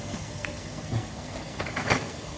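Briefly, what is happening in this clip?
Komatsu hydraulic crawler excavator's diesel engine running steadily while the bucket pushes through brush and small trees, with repeated sudden loud cracks and crashes of wood snapping and falling.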